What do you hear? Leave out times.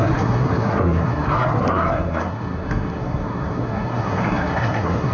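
Link-Belt 330LX excavator's diesel engine running steadily under hydraulic load, while its scrap-shear attachment scrapes, knocks and clanks against scrap steel rebar and plate.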